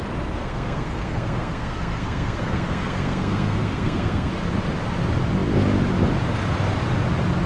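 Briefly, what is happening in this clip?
Car engine hum and tyre noise of a car driving.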